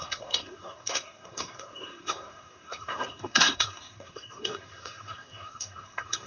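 People eating roti and chicken curry by hand at a table: scattered small clicks and taps of mouth sounds and bread tearing, with one louder click a little past halfway.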